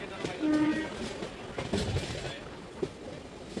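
Passenger express train running through a station at speed, with a rumble and wheels clacking over rail joints. A short train horn blast sounds under a second in.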